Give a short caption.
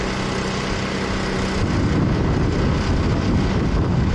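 An engine running steadily at a constant speed, its hum unchanging.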